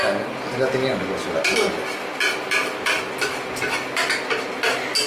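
A spatula scraping and knocking against steel containers as set ice-cream mixture is scooped out of a steel tin into a steel mixer jar. It comes as a string of short, irregular scrapes and clinks, roughly two a second.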